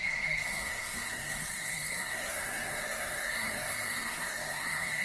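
A wood lathe running with a steady high whine that wavers slightly, while a flat sanding board rubs against the face of a large spinning wooden disc.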